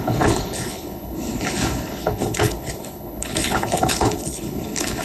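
Pages of a brand-new hardcover comic book being turned; the fresh, never-flipped paper and binding give faint, crinkly crackles. Two sharper snaps stand out, about two and a half and about four seconds in.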